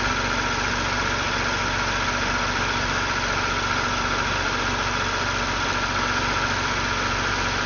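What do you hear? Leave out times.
Car engine idling steadily, heard close up in the open engine bay: a constant drone with a steady high whine over it.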